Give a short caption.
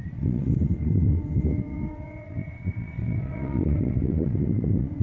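Electric RC model plane, an E-flite Carbon-Z Cub, flying overhead: a thin motor-and-propeller whine that slowly slides up and down in pitch as it passes.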